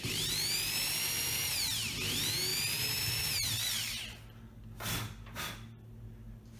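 Corded electric drill (ДУ-13/650ЭР) boring a 3 mm pilot hole for a fixing screw through the oven's mounting frame into the cabinet side. The motor whine rises as it spins up, eases off briefly about two seconds in, runs again, then winds down after about three and a half seconds. A few light knocks follow.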